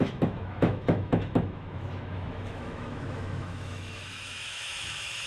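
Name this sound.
angle grinder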